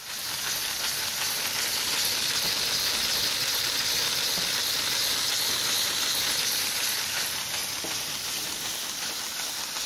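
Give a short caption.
LEGO pneumatic V8 engine running on compressed air, with a steady hiss of exhausting air.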